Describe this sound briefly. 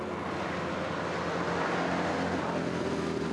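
2-litre V-twin four-stroke engine of an ARCH KRGT-1s motorcycle running as it rides up the hillclimb.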